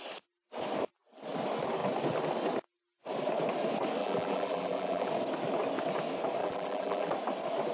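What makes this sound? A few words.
steam locomotive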